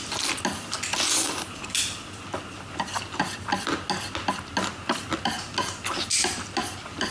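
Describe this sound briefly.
Wooden chopsticks tapping and scraping on a metal tray while picking up the last noodles, with chewing and several longer bursts of slurping. The taps are many and irregular throughout.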